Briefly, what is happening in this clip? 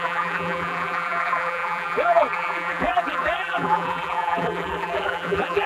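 Arena crowd cheering and screaming at a wrestling match, a steady roar of many voices.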